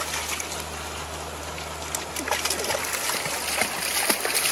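Shallow creek water trickling over rocks, with small splashes from hands moving at the water's surface in the second half. A steady low hum runs underneath.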